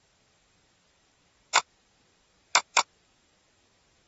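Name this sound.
click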